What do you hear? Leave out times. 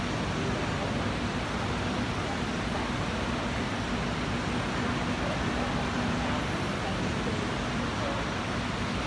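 Steady background noise of a busy billiards hall: an even hum with voices murmuring indistinctly.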